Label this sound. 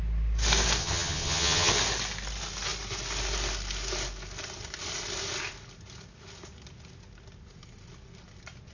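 rustling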